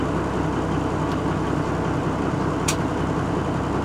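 Diesel engine of a 1990 Peterbilt 379 dump truck idling steadily, heard from inside the cab, with a short click about three seconds in.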